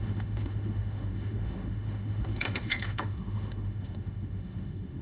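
A short cluster of sharp clicks and taps a little under three seconds in, from hand tools and pliers working on a plastic PVC pipe, over a steady low hum.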